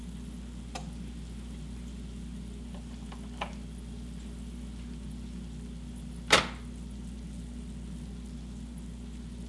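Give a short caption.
Steady low hum with occasional sharp knocks and clatters.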